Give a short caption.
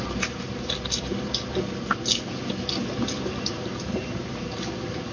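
A steady low rumble and hum, with scattered clicks and soft squishing from a spoon and a clear plastic box as a layered cream dessert is cut into.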